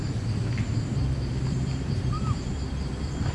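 Forest insects trilling steadily, a high rapid pulsing with a second, higher tone coming and going, over a low rumble. One short rising-and-falling note about two seconds in.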